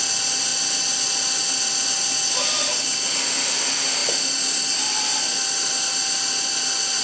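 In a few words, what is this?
milling machine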